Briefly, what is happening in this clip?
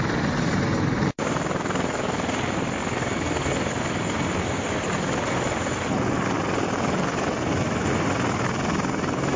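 CH-53 heavy-lift helicopter hovering low overhead: a dense, steady rush of rotor and turbine noise with rotor downwash.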